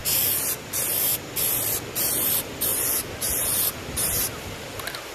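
Aerosol can of Plasti Dip rubber coating spraying in short bursts, about eight quick hissing sprays less than half a second each at a steady pace. The spraying stops about four and a half seconds in.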